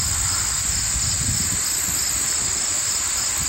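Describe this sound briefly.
Late-summer evening chorus of crickets and other insects.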